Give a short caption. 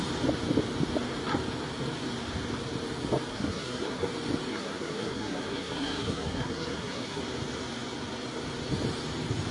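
Caterpillar 336 hydraulic excavator's diesel engine running under load as it digs and swings. Irregular clanks and thuds come as dirt and rock drop into a steel dump-truck bed.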